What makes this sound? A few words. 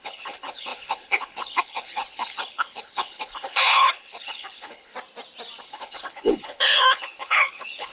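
chicken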